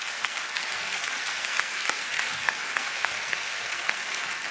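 Audience applause in a large hall: many people clapping steadily, a dense patter of handclaps with a few sharper single claps standing out.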